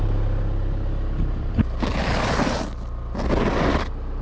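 A snow brush sweeping snow off a vehicle's hood in three long strokes, each just under a second, over the steady low hum of an idling engine.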